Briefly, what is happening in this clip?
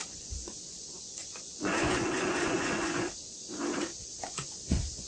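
Household sewing machine stitching through denim in short runs.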